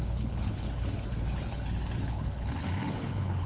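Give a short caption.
A 383 stroker V8 with Tri-power carburettors, running steadily.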